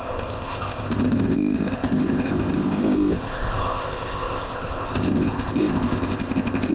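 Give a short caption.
The single-cylinder two-stroke engine of a 2021 Husqvarna TE250i dirt bike revving up and falling back again and again while riding trail, with occasional sharp knocks from the bike over rough ground.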